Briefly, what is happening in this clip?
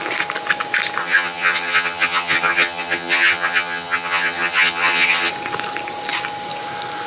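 Soft, irregular clicks and rustles from two young kittens grooming and shifting on a fleece blanket.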